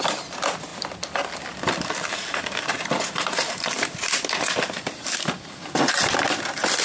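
Clear plastic blister packaging of a toy set crinkling and crackling as hands grip and work at it to open it, in irregular crackles with a denser flurry near the end.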